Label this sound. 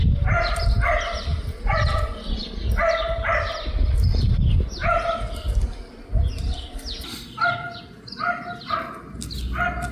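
dog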